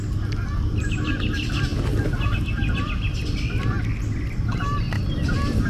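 A flock of domestic fowl calling: many short, hooked calls repeated over and over, with a quick chattering run of calls from about half a second in, over a steady low rumble.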